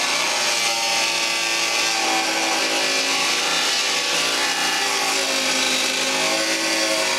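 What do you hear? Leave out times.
Angle grinder with a diamond cutting wheel slicing through a fiberglass boat seat base, running continuously with a grinding hiss; its motor whine wavers up and down in pitch as the blade is pushed along the cut.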